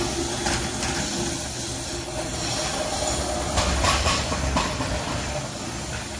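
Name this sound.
hiss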